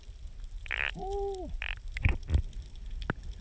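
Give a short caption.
Underwater sound picked up by a camera below the surface.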